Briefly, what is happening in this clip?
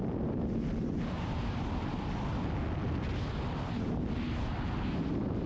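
Wind noise rushing over the camera microphone of a sport motorcycle at road speed, with the bike's engine running underneath at a fairly steady pitch. The rush thins briefly a few times.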